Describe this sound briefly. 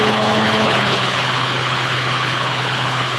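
Ford Focus RS's 2.3-litre turbocharged four-cylinder, fitted with an Eventuri intake and a bigger intercooler, doing a full-load run on a chassis dynamometer. Over a steady rushing noise.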